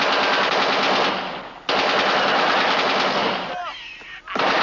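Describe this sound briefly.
Rapid automatic machine-gun fire from a war-film battle soundtrack, in three long sustained bursts with short breaks between them.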